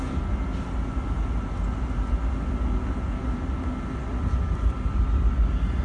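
Train station concourse ambience: a steady low rumble with a faint constant hum.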